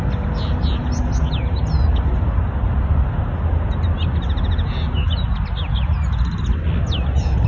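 Yellowhammer singing: quick runs of repeated high notes, loudest about three and a half seconds in, among other short chirps, over a steady low rumble.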